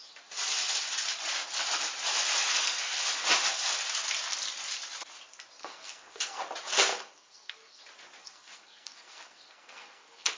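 Rustling noise for about five seconds, then a few separate knocks.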